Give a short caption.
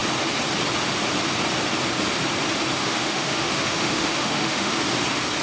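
Steady, unbroken rushing of water that holds an even level throughout.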